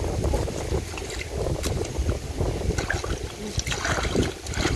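Hands splashing and sloshing in a shallow muddy stream, with short splashes scattered over a steady low rumble.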